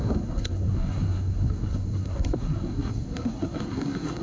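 Small boat's motor running at low speed with a steady low hum, wind buffeting the microphone, and scattered small clicks and knocks on board.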